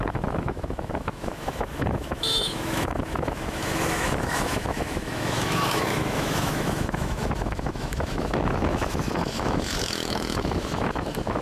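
Road traffic and wind rumbling steadily on the microphone while riding along a road, with a brief horn toot about two seconds in.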